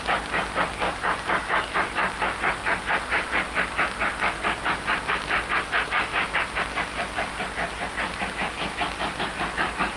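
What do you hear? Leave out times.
Steam locomotive hauling a train.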